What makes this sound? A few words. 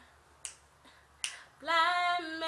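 finger snap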